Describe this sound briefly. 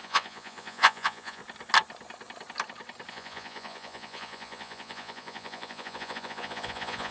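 Wilesco D21 live-steam model engine running: a steady rattle of the working parts with sharp clicks coming irregularly.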